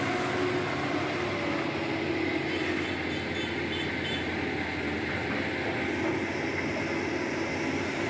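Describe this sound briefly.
Crawler excavator's diesel engine running steadily while the boom and bucket work.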